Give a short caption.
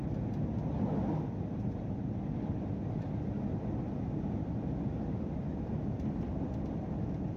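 Truck engine and road noise heard from inside the cab: a steady low rumble while cruising along the highway.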